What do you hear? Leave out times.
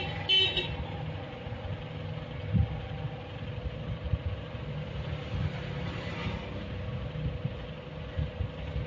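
Road traffic in the background: vehicle engines running and passing, with uneven low thuds.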